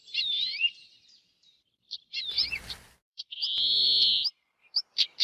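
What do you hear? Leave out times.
Several wild birds calling: assorted chirps and whistled notes.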